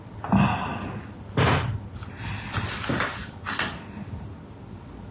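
A few soft clicks and small handling noises in a quiet room, the two loudest coming about a half and one and a half seconds in.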